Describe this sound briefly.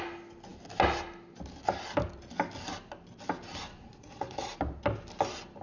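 Chef's knife slicing a bell pepper into strips and striking a wooden cutting board.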